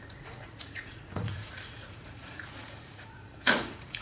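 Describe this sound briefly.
A nose blown hard into a paper tissue.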